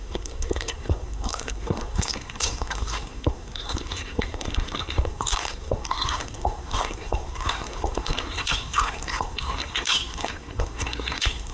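A person biting and chewing fried dried squid head and tentacles: a run of crisp crunches, about one or two a second, from the crunchy, chewy tentacles.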